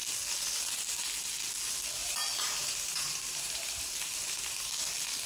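Cut okra sizzling as it fries in hot oil in a non-stick pan, a steady hiss, stirred with a spatula that gives a few short scrapes against the pan.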